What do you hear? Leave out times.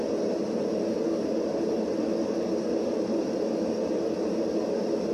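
Steady static noise: a dense, unchanging hiss weighted toward the low middle range, with a few faint steady tones running through it.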